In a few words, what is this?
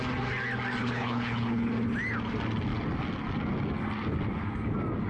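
aircraft engine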